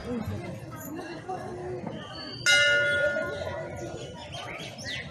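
A metal temple bell is struck once about two and a half seconds in. Its several clear tones ring out and fade over a second or two, over the murmur of a crowd's chatter.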